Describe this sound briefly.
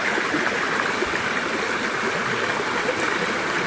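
Shallow stream running over rocks, a steady rush of water.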